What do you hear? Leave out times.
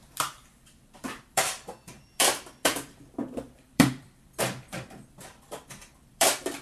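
Metal card tins being handled, opened and set down.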